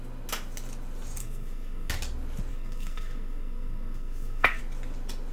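Sharp clicks and snaps of trading cards and their packaging being handled, three louder ones spread a second and a half to two and a half seconds apart with fainter ticks between, over a low steady hum.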